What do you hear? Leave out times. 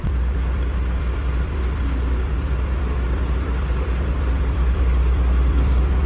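BR Class 42 Warship diesel-hydraulic locomotive D832 'Onslaught', with its twin Maybach diesel engines, running slowly up to and past the listener with a steady low engine hum.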